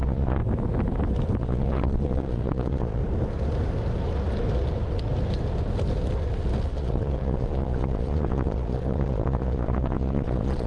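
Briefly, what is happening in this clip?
Loud, steady wind noise buffeting the microphone, with a faint steady hum underneath.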